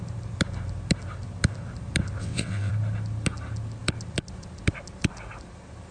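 Light, irregular clicks, about one or two a second, from the input device as handwriting is drawn onto a slide, over a low steady hum.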